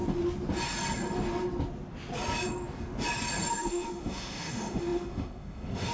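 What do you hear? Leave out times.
CrossCountry HST coaches rolling past, their wheels squealing in regular bursts with a high metallic ring.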